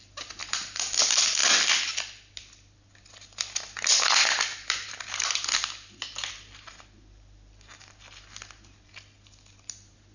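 Kinder Joy egg's wrapper crinkling as it is torn open by its pull tab, in two long bursts. After them come lighter rustles and small clicks as the plastic toy pieces are handled.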